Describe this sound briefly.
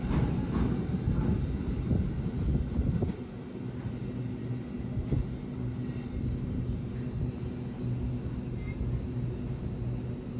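Electric suburban train running through the station, a steady whine of several tones over a loud low rumble, with sharp wheel clicks over rail joints.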